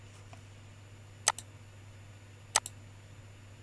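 Two computer mouse clicks, each a sharp press followed quickly by a softer release, over a faint steady low hum.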